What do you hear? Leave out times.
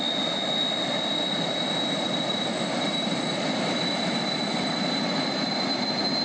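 Fouga Magister jet trainer's twin Turbomeca Marboré turbojets running at low power as the aircraft taxis: a loud, high whine over a steady rushing noise.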